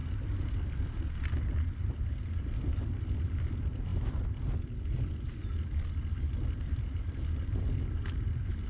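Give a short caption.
Wind buffeting the microphone while cycling: a steady, loud low rumble with a few light clicks.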